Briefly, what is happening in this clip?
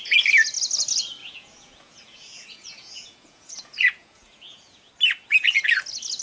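Red-whiskered bulbul singing.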